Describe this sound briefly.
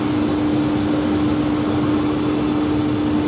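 Battenfeld plastic pipe extrusion line running: a loud, steady machine drone with a strong constant hum.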